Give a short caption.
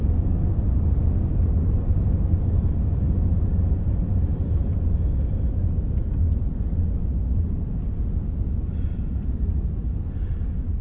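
Steady low rumble inside the cabin of an Airbus A380 rolling on the ground after landing: engine and wheel noise heard through the fuselage.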